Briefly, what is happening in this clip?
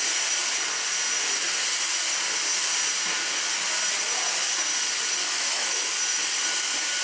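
Stick vacuum cleaner running steadily: an even rush of air with a thin, steady high whine from its motor.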